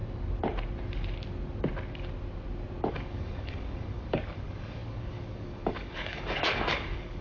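Sharp knocks, about one every second and a quarter, then a louder, quicker cluster of them near the end, over a faint steady hum.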